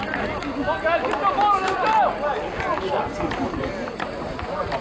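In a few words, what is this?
crowd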